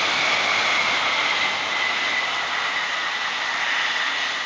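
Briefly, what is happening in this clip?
Lockheed C-141 Starlifter's four TF33 turbofan engines whining and rushing as the jet rolls along the runway.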